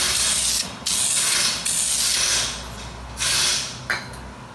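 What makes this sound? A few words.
spray can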